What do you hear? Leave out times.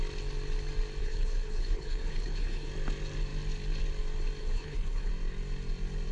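A 125cc single-cylinder four-stroke pit bike engine in a mini three-wheeler running at a steady, fairly even throttle while riding.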